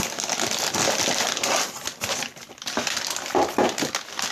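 Clear plastic packaging bag crinkling and rustling as a boxed speedometer assembly is handled and lifted out of its cardboard box, with two sharp knocks in quick succession about three and a half seconds in.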